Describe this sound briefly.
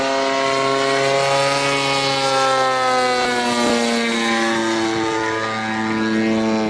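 Twin-cylinder two-stroke petrol engine (DLE 120) and propeller of a giant-scale MX2 RC aerobatic plane in flight, its note rising and falling repeatedly as the plane manoeuvres and passes.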